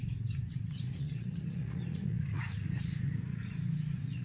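A small engine running steadily at a low idle, a constant low hum. A few short high chirps or clinks come over it about two and a half to three seconds in.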